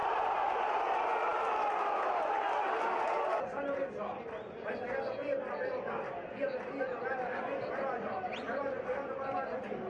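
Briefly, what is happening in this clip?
Excited Spanish-language football commentary by a man, filling the whole stretch.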